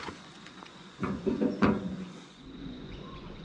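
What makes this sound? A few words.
birds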